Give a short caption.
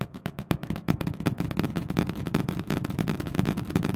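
Feathers flapping fast and close, a continuous rapid rattle of small clicks over a low rumble, swelling and fading in waves.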